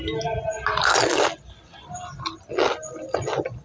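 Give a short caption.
Pani puri with green chilli being bitten and chewed close to the microphone.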